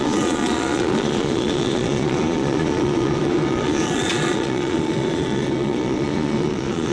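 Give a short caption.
A 17-ton hydraulic press runs with a loud, steady mechanical drone and a whine, its dies pressing and cutting through a hot damascus billet.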